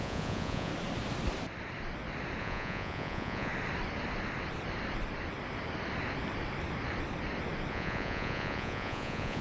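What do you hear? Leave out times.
Whitewater of a steep mountain creek rushing over boulders and a small waterfall, a loud steady rush of water.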